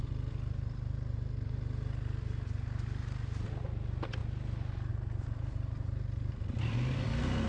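1997 Polaris Sportsman 500 ATV's single-cylinder engine running steadily while pushing a snow plow, with a single short click a little before halfway; about six and a half seconds in it gets louder and fuller.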